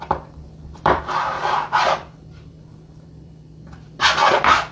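A knife cutting dough on a wooden cutting board. Twice, about a second in and again about four seconds in, the blade knocks on the board and then scrapes across it for about a second.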